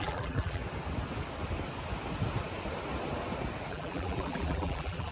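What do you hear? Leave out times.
Ocean surf washing on the beach, a steady rushing hiss mixed with wind.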